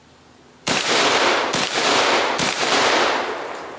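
Remington VersaMax Tactical 12-gauge semi-automatic shotgun fired three times in quick succession, a little under a second apart, with 2¾-inch magnum buckshot loads. The reports echo and die away over about a second and a half after the last shot.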